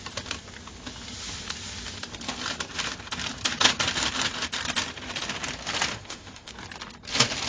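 Paper crinkling as dry citrus powder is poured off it through a stainless steel wide-mouth funnel into a glass jar. First comes a soft hiss of powder sliding, then from about two seconds in a run of quick light clicks and crinkles as the paper is tapped and shaken empty.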